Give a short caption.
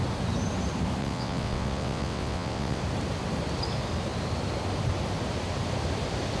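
Steady outdoor background noise with a low rumble, with a few faint, short high chirps scattered through it.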